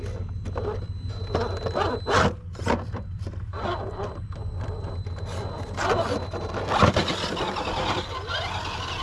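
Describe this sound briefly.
A radio-controlled rock crawler grinding against a boulder.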